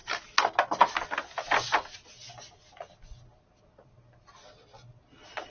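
A page of a thin-paper coloring book, painted in watercolor, being turned by hand: a quick run of paper crackling and rustling for about two seconds, then a few fainter rustles as the page is smoothed down.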